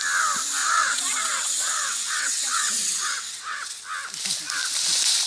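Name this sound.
crow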